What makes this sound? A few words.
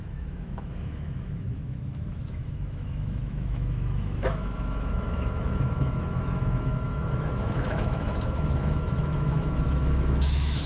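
drill press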